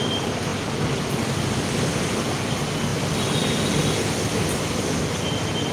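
A steady rushing hiss with a few faint clicks.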